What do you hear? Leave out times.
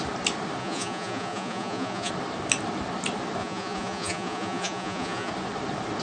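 Eating sounds of rice and curry being eaten by hand: scattered sharp, irregular clicks over a steady background hiss.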